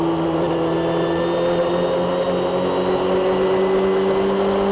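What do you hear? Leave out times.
Formula Palmer Audi single-seater's turbocharged four-cylinder engine at racing speed, heard loud from the onboard camera.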